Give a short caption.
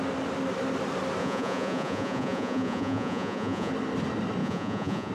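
Stainless-steel Amtrak passenger cars rolling past close by as the departing train picks up speed.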